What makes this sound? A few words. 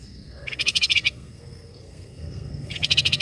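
songbird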